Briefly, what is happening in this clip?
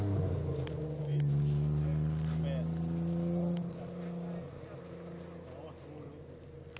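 Engine of a pale green early-1950s Nash sedan running at idle.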